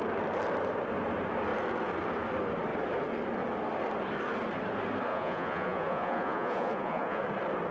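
Fighter jet's engines running as the aircraft flies a display overhead: a steady rushing roar with no clear rise or fall.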